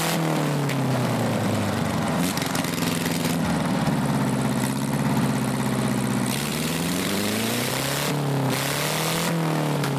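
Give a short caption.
A Chrysler-built Continental 4AO32-II 32 cubic inch air-cooled flat-four generator engine running with its mufflers removed.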